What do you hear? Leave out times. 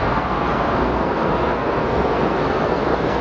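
Windstorm recording: wind blowing hard and steadily as an unbroken rush.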